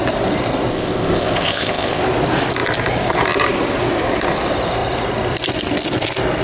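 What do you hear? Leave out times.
Small bell on a cat-teaser toy jingling in short, irregular shakes, a dozen or so brief jangles with pauses between.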